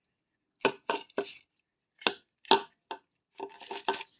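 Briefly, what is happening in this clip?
Stop-start brushing and scraping strokes with small clicks, from hand-cleaning the parts of an old power supply.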